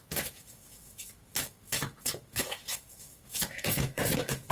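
Oracle cards being handled: a scatter of light card slaps and slides, growing into a quick flurry near the end as the next card is drawn from the deck.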